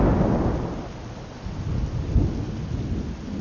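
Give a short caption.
Heavy rain pouring steadily, with repeated thunder.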